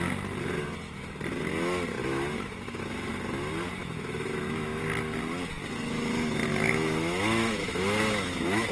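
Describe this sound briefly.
Honda TRX250R two-stroke sport ATV engine being ridden hard, its pitch rising and falling again and again as the throttle opens and closes.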